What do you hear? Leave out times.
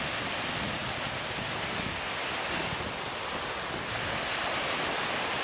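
Lake Michigan's small waves breaking and washing up the sandy shore.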